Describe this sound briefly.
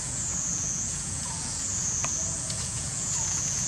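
Forest ambience: a steady high insect drone that swells and fades in a slow, regular pulse, with a few short chirps and a couple of sharp clicks.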